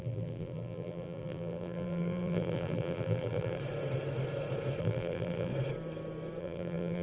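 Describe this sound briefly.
Frost-covered stepper motor, still cold from liquid nitrogen and driven in StealthChop mode, whining in repeated rising sweeps as it is sped up, growing louder.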